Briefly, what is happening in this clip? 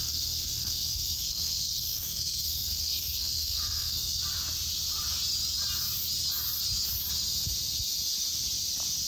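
A crow cawing in several series of short harsh calls, a few caws in quick succession each time, over a steady high-pitched insect chorus and a low background rumble.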